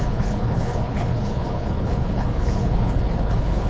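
A pen scratching on paper in short, scattered strokes as a box and asterisks are drawn around a written answer, over a faint steady hum.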